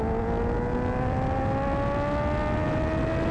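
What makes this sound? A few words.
motorcycle engine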